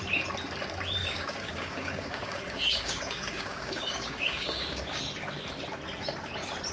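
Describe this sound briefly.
Many small birds chirping and twittering, a dense run of quick overlapping chirps.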